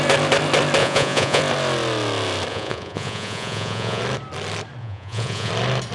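Demolition derby car engines revving and falling back, their pitch sliding up and down, with a rapid run of sharp popping pulses in the first second and a half.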